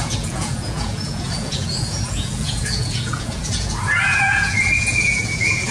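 An animal call about three and a half seconds in, lasting about two seconds, over a steady low hum.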